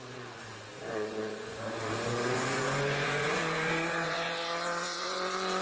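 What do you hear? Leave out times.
Volkswagen Lupo slalom car's engine revving up and dropping off again and again as it accelerates and brakes between cone chicanes, with short lifts and climbs in pitch through the gears.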